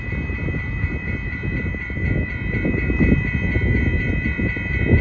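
Railroad grade-crossing warning bell ringing rapidly and steadily, over heavy wind buffeting the microphone that swells into louder gusts near the end.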